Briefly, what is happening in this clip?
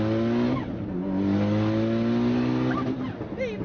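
Mitsubishi Lancer Evolution VIII's turbocharged four-cylinder engine pulling hard through the gears, heard from inside the cabin. Its pitch climbs in repeated runs, each cut off sharply by a gear change, with steadier stretches between.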